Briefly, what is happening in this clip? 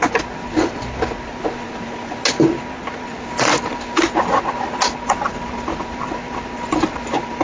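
Wooden jigsaw pieces clicking and sliding on a tabletop as hands sort and fit them.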